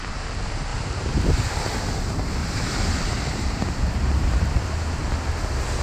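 Strong wind buffeting the camera microphone in a low, gusty rumble, over a steady hiss of rain on a wet street that grows brighter about one and a half seconds in.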